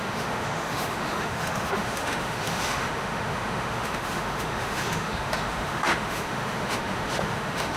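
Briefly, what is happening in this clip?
Stones of a dry-stone wall being handled and shifted: a few sharp clinks and knocks.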